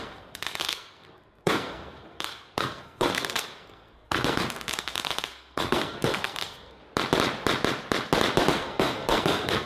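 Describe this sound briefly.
Rubro Heavy Legend Color Rush fireworks cake firing its 18 mm shots, with crackling star bursts.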